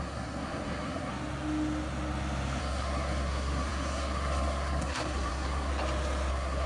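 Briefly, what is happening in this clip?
Caterpillar E110B hydraulic excavator's diesel engine running steadily under digging work.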